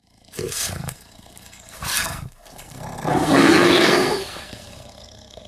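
A bear growling: two short growls, then a longer, louder one about two and a half to four seconds in that trails away.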